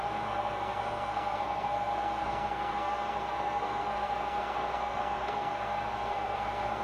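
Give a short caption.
Variable-speed Bridgeport Series 1 knee milling machine switched on.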